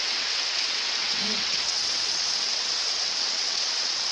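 Steady hiss of rain falling on the surrounding forest foliage.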